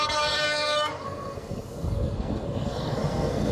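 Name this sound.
train horn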